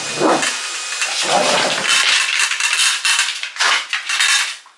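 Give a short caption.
A washing line pole knocking and clattering as a dog tussles with it, with scuffling noise in between.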